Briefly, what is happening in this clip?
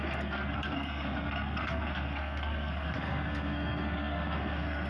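Volvo EW180 wheeled excavator's diesel engine running steadily under load as the hydraulic arm digs its bucket into a brushy ditch. Scattered sharp cracks and snaps of brush and branches sound over the engine.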